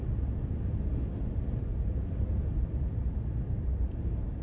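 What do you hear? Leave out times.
Steady low rumble of a car driving at road speed, heard from inside the cabin: engine and tyre noise.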